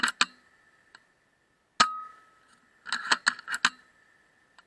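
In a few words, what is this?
air rifle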